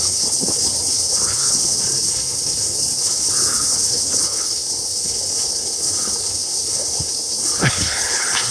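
A steady, loud chorus of cicadas fills the high range, with faint crow caws a few times in the background. A sharp knock sounds near the end.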